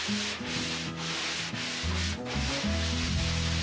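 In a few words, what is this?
sanding block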